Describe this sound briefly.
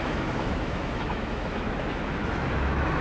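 Rushing water of a waterfall.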